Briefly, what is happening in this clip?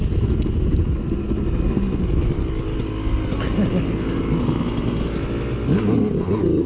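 Dirt bike engine heard from on board while riding a gravel track, the revs rising and falling repeatedly as the throttle opens and closes.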